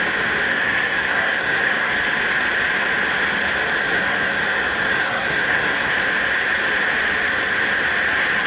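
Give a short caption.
Steady wind rush and road noise on a helmet-mounted action camera on a motorcycle cruising at constant speed, a loud even hiss with no rise or fall in pitch.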